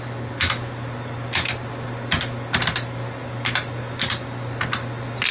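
Keys of a TRS-80 Color Computer 2 keyboard clicking at an uneven pace as a BASIC SOUND command is typed. Near the end a loud, high, buzzy tone of under a second plays through an old speaker. It comes from a makeshift hex-buffer and R2R-ladder DAC and a cheap amplifier standing in for the SC77526 sound chip, which shows the substitute circuit works, though it doesn't sound great.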